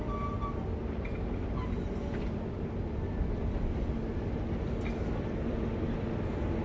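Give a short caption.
Diesel engine of a Caterpillar 140M motor grader running steadily as the machine drives down a dirt road toward the listener and grows nearer.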